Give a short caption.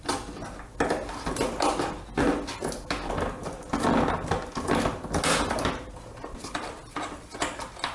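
Scattered clinks, knocks and clatter of hand tools and small metal hardware being handled during the disassembly of a Harley-Davidson Tour-Pak luggage box.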